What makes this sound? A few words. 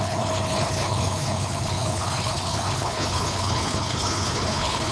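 train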